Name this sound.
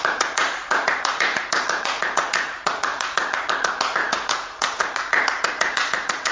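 clicks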